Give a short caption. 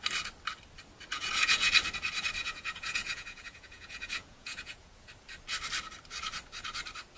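Hobby knife blade scraping burrs off a part of a VSR-10 airsoft rifle: faint, repeated scraping strokes with pauses between them.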